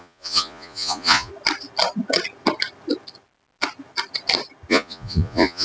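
Close-miked wet chewing and lip-smacking of a person eating rice and curry by hand: a quick, irregular run of sharp mouth clicks and smacks, broken by a short pause a little past halfway.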